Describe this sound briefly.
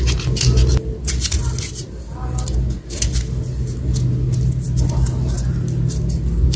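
Small plastic parts being handled: a plastic gear and hub pressed and turned inside a foam tyre ring, giving irregular light clicks and scrapes over a steady low hum.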